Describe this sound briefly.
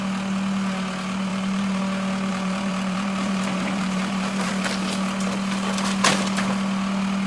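Backhoe engine running steadily at one constant pitch.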